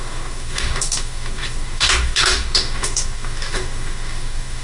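Computer keyboard being typed on: an irregular series of key clicks, over a low steady hum.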